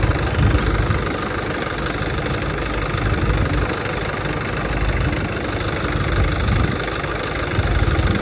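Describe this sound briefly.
Swaraj 855 FE tractor's three-cylinder diesel engine running steadily under load while pulling a harrow through wet soil.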